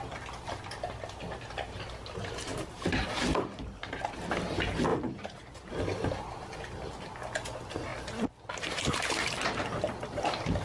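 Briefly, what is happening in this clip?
Pitbull-mix dog chewing and licking raw pork skin: a steady run of wet smacking, slurping and tearing clicks, with a few louder bursts.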